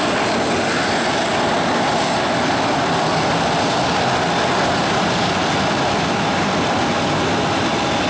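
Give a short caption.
Boeing 737-500's twin CFM56-3 turbofan jet engines running at taxi power.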